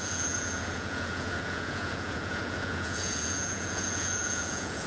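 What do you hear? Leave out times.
Passenger coach wheels rolling on the rails, heard from an open window: a steady rumble of wheels and track.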